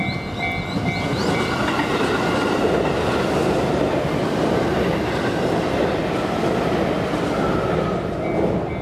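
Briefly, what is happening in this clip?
Railway level-crossing warning bell ringing in a fast repeating ding while a train rumbles past on the tracks.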